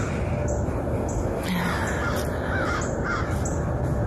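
A flock of crows flying overhead, cawing again and again, with a louder call under two seconds in. A steady low rumble runs underneath.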